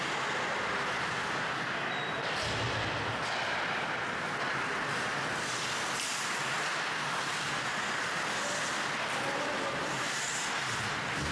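Steady, loud noise of an ice hockey game in a rink, with a few short high scrapes typical of skate blades on the ice and a dull thud about two seconds in.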